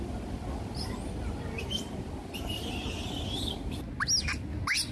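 Young macaque giving a quick run of short, high squeals, each sweeping sharply up and back down, starting about four seconds in.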